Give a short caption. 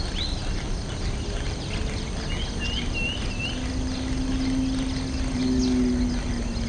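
Riverside ambience at dusk: birds chirping in short repeated groups of two or three notes over a steady low hiss.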